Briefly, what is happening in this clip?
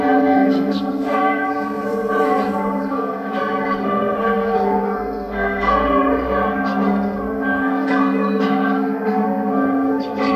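Church bells pealing, several bells striking over and over so that their ringing overlaps into a continuous peal.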